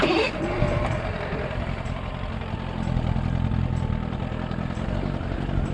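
A small fishing boat's motor running with a steady low hum, after a brief louder burst near the start.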